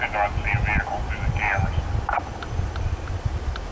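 Police radio traffic: a thin, narrow-sounding voice over a shoulder-mounted radio for the first couple of seconds, with low wind rumble on the microphone and a few faint clicks afterwards.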